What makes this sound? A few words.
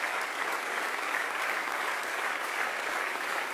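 applause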